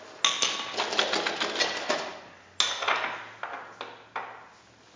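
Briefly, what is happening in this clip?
Metal hand tools clinking and clattering as they are handled around a dirt bike's rear axle.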